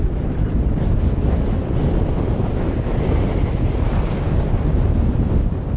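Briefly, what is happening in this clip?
Wind rushing over the microphone of a paraglider's harness camera in flight: a steady rumbling roar of airflow with a high hiss above it.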